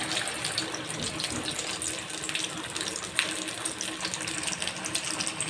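Shami kababs deep-frying in hot oil: a steady sizzle with scattered small crackles and pops.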